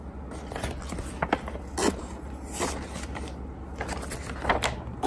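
Pages of a paper model-kit instruction manual being turned by hand: several brief papery rustles and flicks.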